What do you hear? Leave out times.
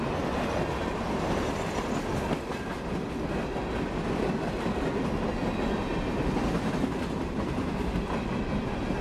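Freight train's flatcars and autorack cars rolling past, a steady noise of steel wheels on the rails.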